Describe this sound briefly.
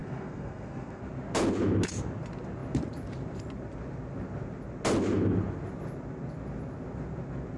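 AR-15 rifle in .223 firing nine single shots at slow, uneven intervals, as when sighting in, each report echoing briefly off the walls of an indoor range.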